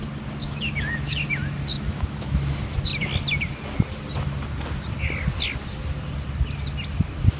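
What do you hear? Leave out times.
Songbirds chirping, short quick calls repeating throughout over a faint steady low hum.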